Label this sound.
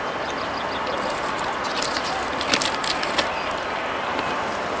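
machine hum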